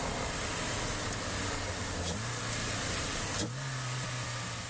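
Inside the cabin of a Renault Clio 172 Cup with a decat and cat-back exhaust: its 2.0-litre four-cylinder engine runs at steady revs under loud wind and road noise. The engine note steps up slightly about two seconds in and again about three and a half seconds in, where the wind noise drops, and the sound fades out at the end.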